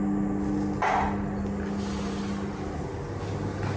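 A steady low mechanical hum, then a single sharp knock with a short ring about a second in; the hum dies away a little before three seconds.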